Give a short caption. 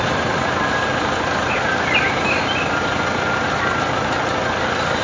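Level crossing warning bells ringing steadily with the barriers down, joined now and then by short high chirps.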